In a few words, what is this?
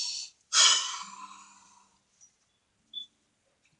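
breathing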